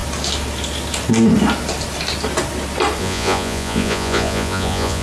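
A man chewing a bite of smoked beef bacon: soft, scattered mouth clicks and smacks, with a short hummed "mm" about one and a half seconds in.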